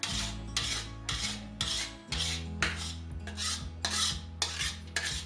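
Metal spoon scraping across the bottom of a metal kadhai in quick rhythmic strokes, about two a second, stirring milk boiled down thick into khoya (mawa). Fast stirring at this stage keeps the thickened milk from sticking and burning.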